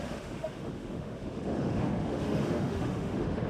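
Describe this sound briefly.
Wind buffeting the microphone, an uneven low rumbling rush, over the wash of water along the shore.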